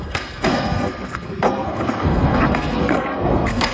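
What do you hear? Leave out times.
Skateboard wheels rolling over rough pavement, broken by a series of sharp clacks as the board is popped and lands on the ground during flatground tricks.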